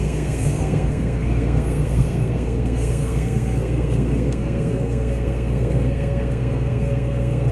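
Passenger cabin of a Taiwan Railways DR2800 diesel multiple unit power car under way: a steady low drone from the underfloor diesel engine and the wheels on the rails. A faint steady whine joins about two and a half seconds in.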